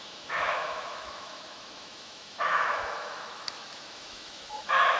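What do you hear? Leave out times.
Siberian roe deer buck barking.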